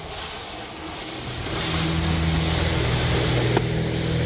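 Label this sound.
boat engine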